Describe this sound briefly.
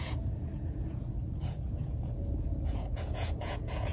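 Sharpie felt-tip marker drawing on paper: faint, short, irregular scratching strokes of the tip across the sheet.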